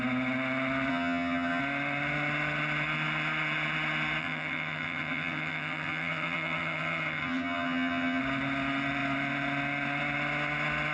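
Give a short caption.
Yamaha YZ85 85cc single-cylinder two-stroke engine in a Honda RS125 race bike, heard from on board while lapping a track.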